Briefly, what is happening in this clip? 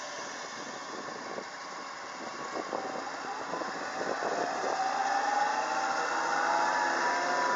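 Komatsu PW150ES wheeled excavator's diesel engine and drive running as the machine drives along the road, with a whine.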